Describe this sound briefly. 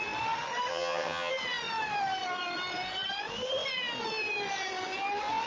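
Homemade CNC router running.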